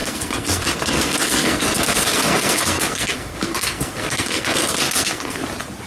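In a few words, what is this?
plastic bag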